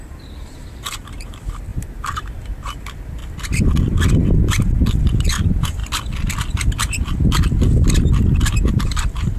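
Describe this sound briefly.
Hand-cranked pepper mill grinding black peppercorns: a quick, irregular run of sharp crackling clicks as the peppercorns crack.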